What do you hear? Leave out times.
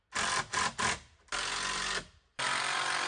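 A sequence of power tools cutting and fastening lumber.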